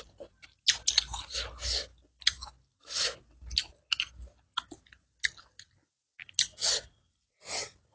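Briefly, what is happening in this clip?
Chewing mouthfuls of fried rice eaten by hand.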